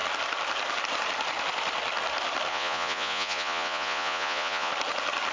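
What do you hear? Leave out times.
LEGO trains running on plastic track close by: electric train motors whirring and wheels rattling over the rails, a steady dense clatter.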